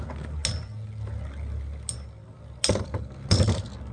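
Two Metal Fight Beyblade tops, Capricorne and Virgo, spinning in a plastic stadium and striking each other in a run of sharp metallic clinks, the loudest about three seconds in.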